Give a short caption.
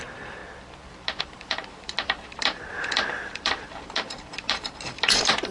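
Pliers clicking and tapping against a small plastic gear, its steel shaft and the sheet-metal bracket of the Robotic Banker toy's gear train as the gear is worked off the shaft.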